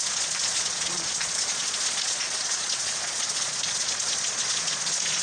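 Steady rain falling on trees and garden surfaces: a constant hiss dotted with many sharp little ticks of individual drops.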